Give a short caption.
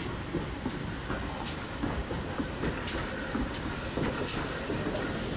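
GWR 0-6-0 pannier tank steam locomotive No. 6430 moving slowly past, steam hissing steadily.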